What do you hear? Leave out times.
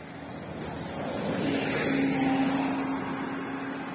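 A motor vehicle passing on the road.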